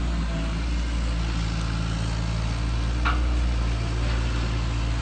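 Radio-controlled Bruder toy excavator running with a steady low engine drone as it raises its dozer blade and moves off on its tracks.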